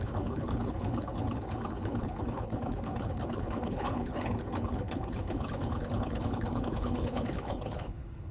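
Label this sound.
sewing machine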